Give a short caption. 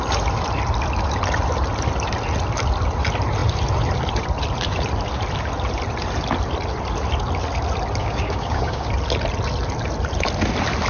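Shallow water trickling steadily along a small ditch, with scattered faint clicks.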